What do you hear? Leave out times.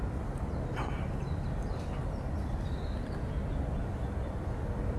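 A steady low rumble of background noise.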